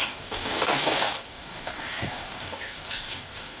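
Light clicks and clatter of small hard lamp-kit parts and plastic packaging being handled, with a short rustle about a second in.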